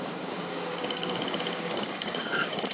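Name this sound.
welder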